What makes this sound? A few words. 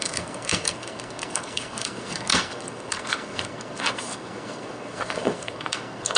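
electric screwdriver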